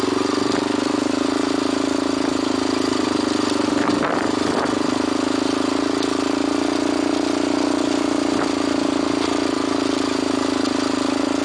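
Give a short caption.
ATV engine running steadily while the machine travels over a rough dirt track.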